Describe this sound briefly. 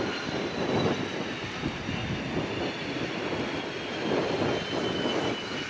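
Jet aircraft engines running, a steady rush with a faint whine that slowly falls in pitch.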